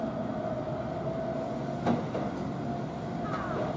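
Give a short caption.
Keihan 10000 series electric train pulling slowly into the station, braking, with a steady whine that slowly drops in pitch over the running rumble.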